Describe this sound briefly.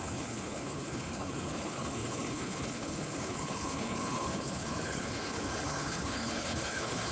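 Baker Model 3650E band sawmill running, its band blade cutting steadily along a squared log as the saw head travels down the carriage. It makes a loud, even machine noise with a few faint steady tones throughout.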